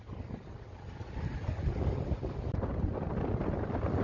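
Wind buffeting the microphone of a rider on a moving motorbike, over a low road and engine rumble. It grows louder over the first couple of seconds.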